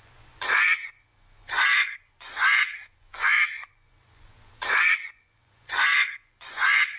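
A duck quacking: seven short, loud quacks about a second apart, with a slightly longer pause in the middle.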